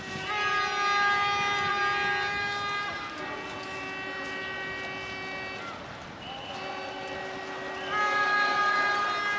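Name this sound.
horn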